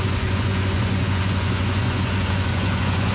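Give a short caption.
Jeep Cherokee engine idling steadily, with the air conditioning switched on while R134a refrigerant is charged into the system and high-side pressure builds.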